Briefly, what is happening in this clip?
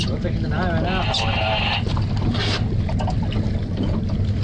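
Steady low rumble of the boat's outboard motor idling, with wind and water.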